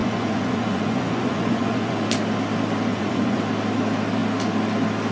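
Steady background hum and hiss, with two faint short ticks about two seconds apart.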